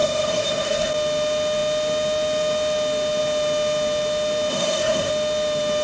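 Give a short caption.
Steady electrical whine in the cockpit audio feed.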